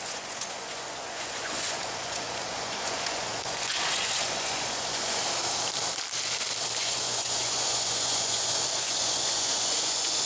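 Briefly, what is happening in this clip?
Insects buzzing in the woods.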